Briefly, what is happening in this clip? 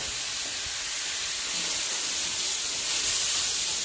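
Beef stir-frying in a wok over a gas burner, a loud steady sizzle as it is stirred with a metal spatula.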